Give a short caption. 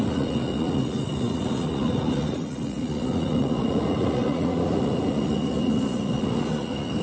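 Double-stack intermodal train's loaded well cars rolling past, steel wheels rumbling on the rails.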